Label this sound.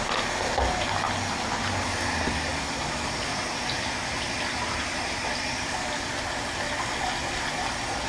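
pressure washer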